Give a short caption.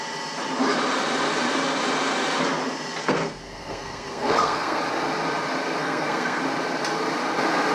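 Metal lathe running.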